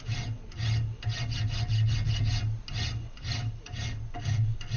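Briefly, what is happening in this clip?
Hand file worked rapidly back and forth over a metal gun part held in a vise.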